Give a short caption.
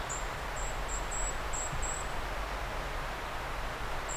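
A small songbird singing repeated very high, thin phrases of quick chirps and trills, over a steady rushing hiss of outdoor background noise.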